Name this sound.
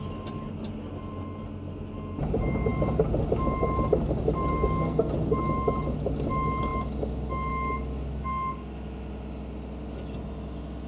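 backup alarm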